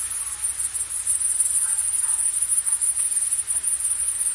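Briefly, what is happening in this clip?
A chorus of insects chirring in a meadow.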